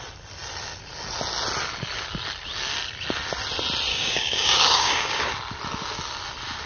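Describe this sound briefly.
Kyosho Sand Master 2.0 RC buggy's electric drivetrain running in snow: a scratchy, chattery gearbox noise that swells and fades as the buggy struggles for grip. The owner is unsure whether a gearbox this chattery is normal.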